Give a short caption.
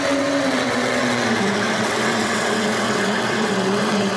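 Dodge Ram pickup's turbocharged Cummins inline-six diesel at full throttle, pulling a weight-transfer sled. Its pitch sags slowly as the sled's load builds.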